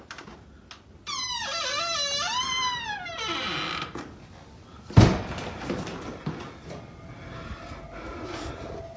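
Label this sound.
door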